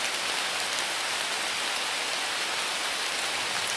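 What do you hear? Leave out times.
Heavy summer rain falling steadily, an even hiss with a few sharper drop ticks scattered through it.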